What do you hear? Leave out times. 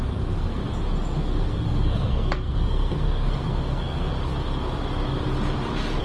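Diesel engine of a KiHa 20 railcar running steadily, heard from inside the passenger saloon.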